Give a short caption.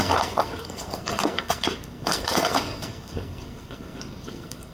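Close-up crunching and chewing of a crisp ube-filled cracker.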